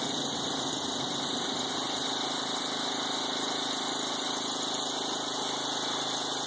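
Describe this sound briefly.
Gas engine of a pressure washer running steadily at constant speed.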